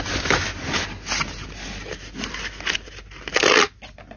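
Small cardboard boxes being handled and rubbed against each other inside a cardboard shipping carton: scattered light scuffs and taps, with one louder cardboard scrape about three and a half seconds in.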